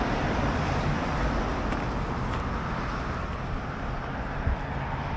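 Steady outdoor background noise of road traffic, an even rushing hum with no distinct events.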